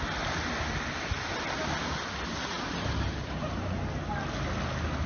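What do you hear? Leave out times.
Small waves washing onto a sandy beach, with wind buffeting the microphone in a low rumble.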